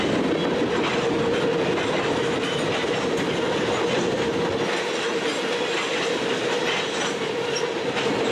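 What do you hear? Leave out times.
Railroad tank cars of a freight oil train rolling past, steel wheels clicking over the rail joints in a continuous clatter, with a steady tone running through it.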